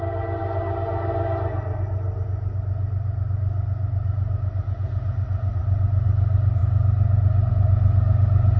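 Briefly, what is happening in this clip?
Diesel freight locomotive sounding its horn in the grade-crossing pattern: long, long, short, long. The horn rides over a steady engine rumble that grows louder as the train approaches at speed and eases after the last blast, leaving the rush and clatter of the passing cars.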